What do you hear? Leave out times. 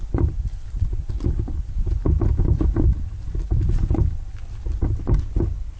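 Footsteps on dry gravelly ground with irregular knocks and crunches, over a steady low rumble of wind on the microphone.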